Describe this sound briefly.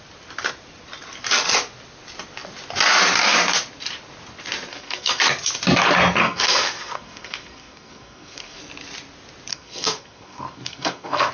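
Clear adhesive tape being pulled off the roll in several rasping stretches and pressed onto a steel parallel, crackling as it is handled, with a few sharp clicks.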